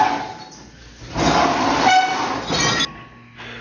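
A heavy wooden kitchen hutch loaded with glasses and dishes is dragged across a floor in two bouts of scraping, with the glassware on its shelves rattling and clinking. The second bout ends in a short squeal about three seconds in.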